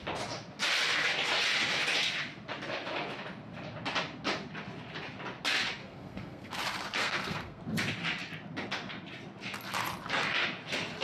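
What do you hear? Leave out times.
Rustling, scraping and knocking of things being handled, in irregular bursts with sharp clicks.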